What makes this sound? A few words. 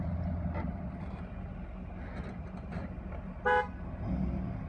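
pickup truck engine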